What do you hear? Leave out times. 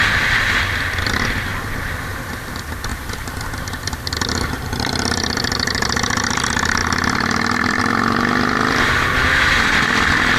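Motorcycle engine running under way.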